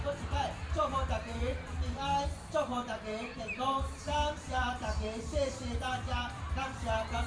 豐年公園, Beitou, Taipei City - Community party
Community party, Sony PCM D50 + Soundman OKM II